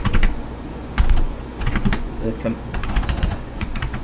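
Computer keyboard typing: keystrokes come in four short quick runs with pauses between them.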